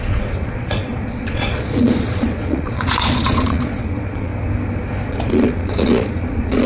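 A crisp fried wonton crunching loudly as it is bitten about two and a half seconds in. Softer crunches of chewing follow.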